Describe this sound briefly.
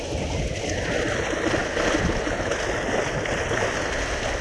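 Wind buffeting the camera's microphone: a steady rush with an uneven low rumble, over faint lake water lapping against the shore rocks.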